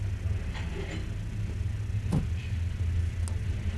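Freight train of covered hopper cars rolling past: a steady low rumble, with a sharp click a little over two seconds in and another about a second later.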